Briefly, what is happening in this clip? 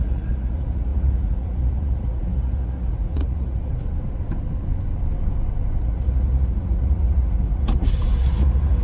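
Articulated lorry's diesel engine rumbling low as the truck pulls slowly past, swelling as the cab comes closest.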